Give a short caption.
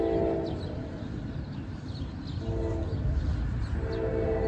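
Locomotive's Nathan K5LA multi-chime air horn sounding for the crossing as the train approaches.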